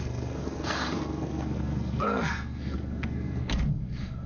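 Old car's engine idling steadily, with a single knock about three-quarters of the way in.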